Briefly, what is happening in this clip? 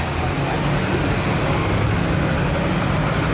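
H1 Hummer's engine running steadily under load as the truck crawls up a steep rock ledge.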